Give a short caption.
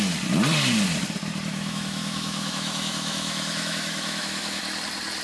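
A 2003 Honda CBR600RR's inline-four engine idling steadily through its under-seat exhaust.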